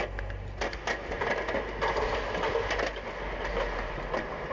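Irregular clanks and knocks of hands and boots on the rungs of a metal ladder against a wooden telegraph pole as someone climbs it in a safety harness, busiest in the middle.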